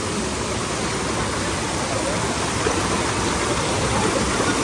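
Rushing water of a shallow rocky stream pouring over rocks in small white-water cascades: a steady, close rush.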